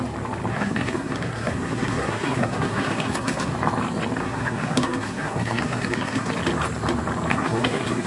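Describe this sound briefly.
Chopped jackfruit cooking in a pot, bubbling steadily, with a wooden spatula scraping and knocking as it is stirred, over a low steady hum.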